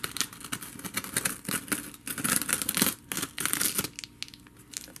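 Packaging being torn open by hand: a dense run of short ripping and scraping noises, with the louder rips about 2.3 and 3.6 seconds in.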